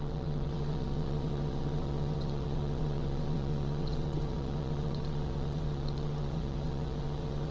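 Steady electrical mains hum, with a few faint computer mouse clicks as dialog tabs are selected.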